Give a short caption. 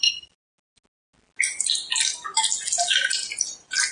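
Raw chicken pieces and wet marinade being handled in a glass bowl: a few light clicks.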